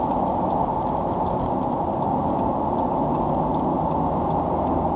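Car driving in traffic, heard from inside the cabin: a steady rumble of engine and tyres on the road.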